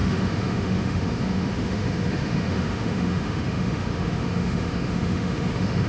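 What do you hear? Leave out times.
Car driving along a road, heard from inside the cabin: a steady engine hum with road noise.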